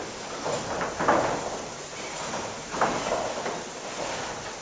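Water-powered up-and-down sash saw and its oak wood-on-wood gearing running at about 30 strokes a minute: a rhythmic clunk and rasp about every two seconds, with a steady rush under it.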